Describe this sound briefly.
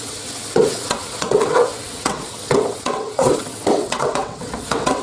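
Metal spoon stirring and turning pieces of curry-spiced possum meat in a hot aluminium pot, knocking and scraping against the pot walls many times at an uneven pace, while the meat sizzles as it browns.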